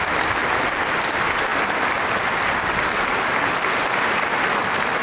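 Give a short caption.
Audience applauding: dense, even clapping that holds steady throughout.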